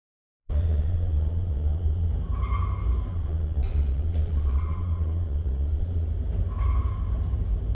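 Paternoster lift in travel: a loud, steady low rumble that starts suddenly just under a second in, with a short pitched squeak recurring about every two seconds.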